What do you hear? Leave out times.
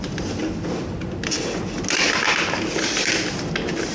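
A sheet of paper being folded and creased by hand on a wooden tabletop.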